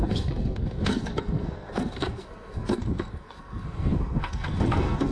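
Water and live bait poured from a five-gallon plastic bucket into an orange plastic bait bucket, with repeated sharp knocks and clatter from the plastic buckets being handled over a steady low rumble.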